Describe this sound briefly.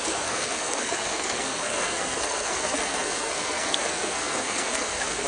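Small mountain brook babbling steadily, with a few brief louder splashes now and then.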